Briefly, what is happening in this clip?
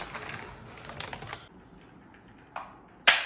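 A stretch of light, rattling clicks.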